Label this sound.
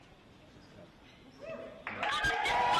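crowd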